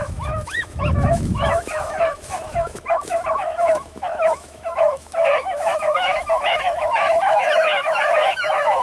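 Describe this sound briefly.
A pack of beagles in full cry on a chase, many hounds baying and yelping over one another at once.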